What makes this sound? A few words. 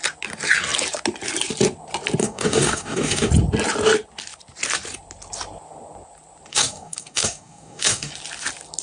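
slime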